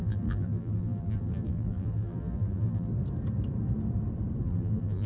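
Car on the move, heard from inside the cabin: a steady low rumble of road and engine noise, with a few light clicks over it.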